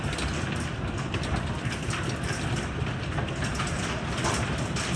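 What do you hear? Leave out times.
Heavy rain mixed with hail: a steady downpour hiss with dense, irregular clicks of hailstones striking a wooden deck.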